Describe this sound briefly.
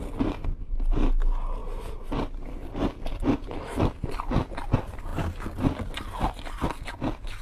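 Close-miked biting and chewing of frozen coloured ice.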